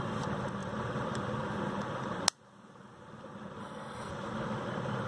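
A single sharp click about two and a half seconds in as the battery compartment of an SJCAM SJ7 Star action camera is snapped shut with the battery back inside, over a steady background hum. Right after the click the hum drops out and slowly fades back.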